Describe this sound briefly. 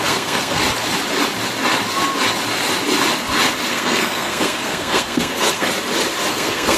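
Fish being scrubbed in sand and small gravel to strip off their scales.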